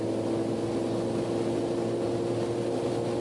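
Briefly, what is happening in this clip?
Sport motorcycle engine pulling steadily at cruising revs while riding.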